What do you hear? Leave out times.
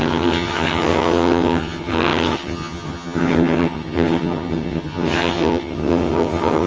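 Wind buffeting the microphone over the hiss and scrape of skis turning through snow, swelling with each turn.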